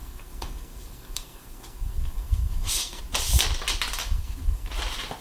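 A new MacBook Pro's thin protective sleeve rustling and crinkling as the laptop is slid out of it, with scattered light handling clicks. The loudest crinkling comes in bursts a little past the middle.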